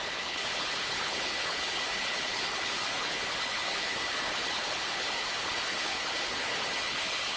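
Search and rescue helicopter hovering: a loud, steady rush of turbine engine and rotor noise with a thin high whine running through it.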